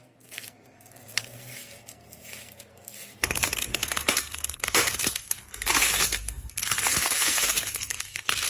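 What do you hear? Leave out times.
Slime being cut, pressed and squeezed by hand, giving wet crackling and popping sounds.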